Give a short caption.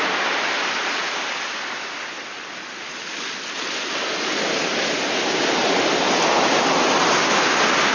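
Ocean surf: waves breaking and washing up the beach.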